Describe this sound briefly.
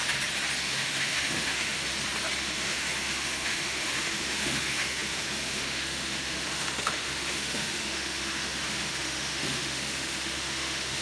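Automatic bag-on-valve aerosol filling and crimping line running: a steady mechanical hum with hiss and occasional faint clicks from the machines.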